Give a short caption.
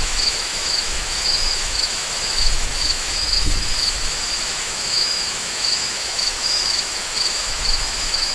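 Wind buffeting the microphone in uneven gusts, with insects chirping in a steady, evenly pulsing rhythm.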